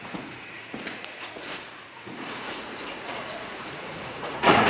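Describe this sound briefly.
Vintage 1970s hydraulic elevator: a couple of clicks as it starts.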